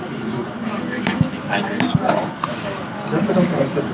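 Murmur of many students talking at once in a lecture room, discussing with their neighbours, with two sharp knocks about a second and two seconds in.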